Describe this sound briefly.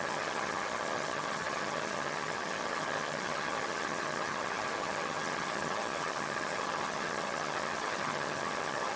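Combine harvester running steadily: a constant loud engine and machinery drone with a steady whine over it.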